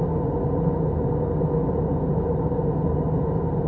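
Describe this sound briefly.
Steady cabin noise inside an Airbus A320 airliner in flight on descent.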